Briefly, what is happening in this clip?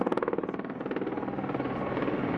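Formations of Russian military helicopters (Mi-8 transports, Ka-52 and Mi-28 attack helicopters) flying low overhead.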